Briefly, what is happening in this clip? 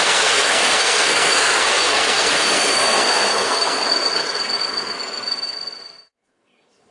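EP09 electric locomotive hauling a TLK passenger train passing close by: a loud rush of wheels on rail that swells as it arrives and holds steady as the coaches roll past.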